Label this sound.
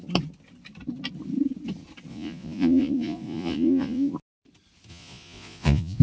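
pigeon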